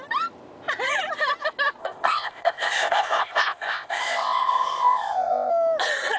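A young woman's voice, playful chattering and laughter, then a long wailing note of about two seconds that slides down in pitch near the end.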